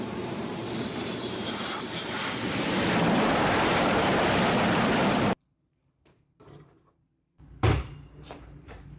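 Jet fighter landing on an aircraft carrier deck: a steady jet-engine roar with a high whine, swelling about two and a half seconds in, then cutting off suddenly. After a short quiet there is a single sharp thump near the end.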